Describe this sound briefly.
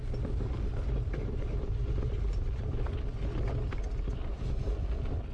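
Mountain bike riding over a bumpy grass trail, heard through an action camera hard-mounted on the handlebars: a steady heavy rumble of wind and frame vibration on the microphone, with frequent sharp knocks and rattles as the bike jolts over bumps.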